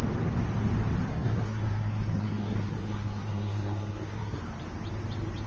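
A steady low rumble with a hum, easing off a little and then rising again near the end, with faint short bird chirps in the second half.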